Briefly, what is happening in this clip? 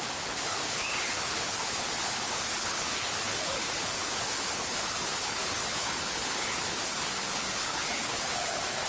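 A steady, even hiss, strongest in the highs, with no clear events in it.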